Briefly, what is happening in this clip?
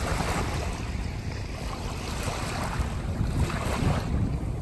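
Small waves lapping and washing up onto a sandy beach in several surges, with wind buffeting the microphone in a steady low rumble.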